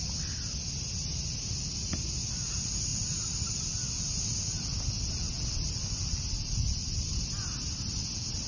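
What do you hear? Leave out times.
Outdoor field ambience: a steady high-pitched insect chorus with a low rumble of wind underneath.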